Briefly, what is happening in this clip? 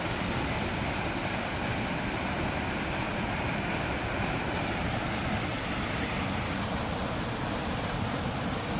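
Rushing stream water pouring through small rapids between boulders, a steady, unbroken rush of white water.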